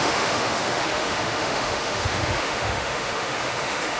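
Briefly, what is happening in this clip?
Sea waves washing over and around shoreline rocks.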